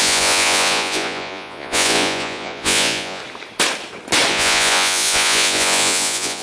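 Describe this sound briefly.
Fireworks display: rockets bursting in a near-continuous run of bangs and dense crackling.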